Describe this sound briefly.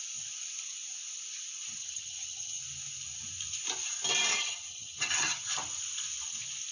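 Oil sizzling steadily as battered baby corn deep-fries golden in a kadai.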